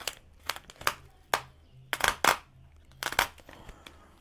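Plastic packing-slip pouch and bubble wrap being peeled and torn open by hand: irregular crackling and crinkling, loudest a little past two seconds in and again about a second later.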